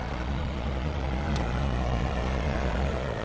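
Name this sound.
tractor engine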